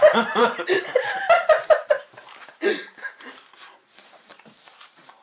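A man laughing for about two seconds, with a short burst of laughter again about two and a half seconds in, then faint scattered clicks.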